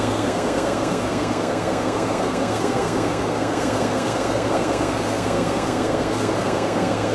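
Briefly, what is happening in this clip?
Steady, unbroken noise with a low hum and no speech: the sound feed's own noise during a technical glitch in the audio.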